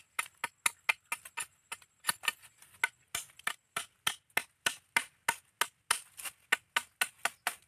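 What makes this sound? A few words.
machete chopping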